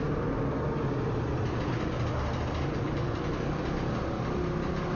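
Dirt bike and supermoto engines running steadily inside a concrete tunnel, the rider's own bike and the bikes of the group around him.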